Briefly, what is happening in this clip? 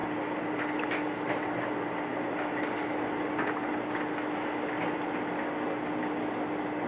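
Cabin noise of a diesel railcar running along the line.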